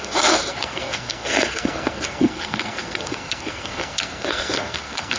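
A person slurping rice noodles: two loud slurps in the first two seconds, then chewing with small wet clicks.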